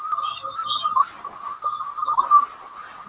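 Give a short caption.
A steady high-pitched whistle-like tone that wavers slightly in pitch, with a few faint clicks.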